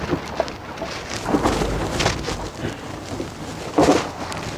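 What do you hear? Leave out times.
Wind rumbling on the microphone over the wash of choppy sea.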